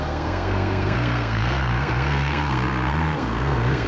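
Enduro dirt bike engines running, with their revs wavering up and down under small throttle changes; more than one engine is heard at once.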